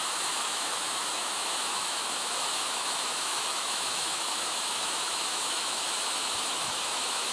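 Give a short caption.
A waterfall with a 55-metre drop, falling down a rock cliff onto rocks: a loud, steady roar of rushing water with a bright hiss.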